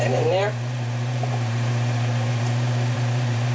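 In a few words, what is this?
hum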